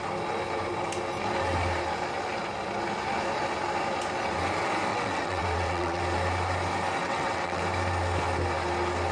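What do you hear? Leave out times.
Electric stand mixer running steadily, its beater turning through egg-and-sugar batter as flour is added.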